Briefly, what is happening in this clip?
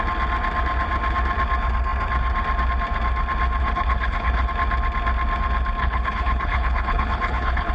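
Drive of a model tug with Voith Schneider propellers, running with a steady mechanical hum heard through the camera mounted on its deck.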